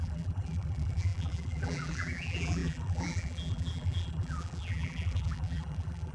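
Birds chirping in forest, short high calls scattered through the middle of the stretch, some rising in pitch, over a steady low hum.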